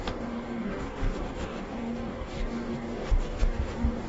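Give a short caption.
A wipe rubbing and dabbing over painted air-dry clay castings on a wood panel, with scattered light scratches and taps and a couple of dull knocks; the raw sienna paint is being wiped back off the raised surface.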